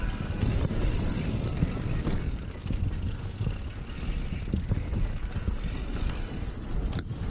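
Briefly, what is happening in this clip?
Wind rushing and rumbling on a GoPro's microphone as a mountain bike rides fast down a dirt singletrack, mixed with tyre and bike rattle over the trail.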